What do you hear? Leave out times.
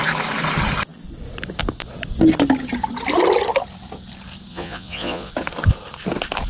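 Liquid poured from a plastic pitcher into a plastic watering can.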